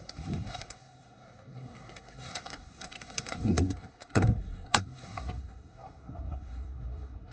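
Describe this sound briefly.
Scattered clicks of a ChangAn CS55 Plus's dashboard switches and steering-column stalk being worked.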